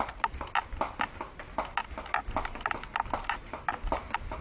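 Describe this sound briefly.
Footsteps on a wooden boardwalk.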